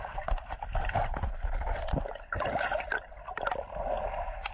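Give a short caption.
Underwater recording: muffled rushing and gurgling of water around the submerged camera, with scattered sharp clicks and knocks.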